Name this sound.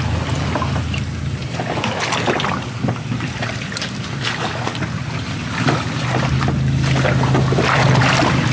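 boat engine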